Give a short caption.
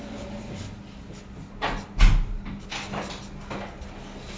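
Drawing strokes on paper, a quiet scratching and rubbing.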